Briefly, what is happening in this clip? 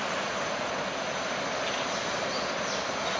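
Inland cargo barge's diesel engine running steadily as the loaded vessel passes, a constant drone without change in level.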